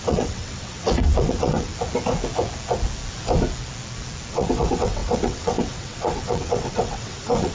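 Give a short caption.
Keys of a Stenograph Luminex II stenotype machine being pressed in chords, set to a deeper key stroke: soft clicks and taps in quick uneven runs with short pauses between.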